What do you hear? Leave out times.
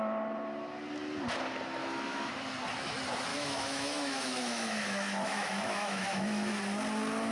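Hill-climb race cars accelerating hard uphill one after another, engines revving up through the gears with a drop in pitch at each shift, and tyres squealing through the bends.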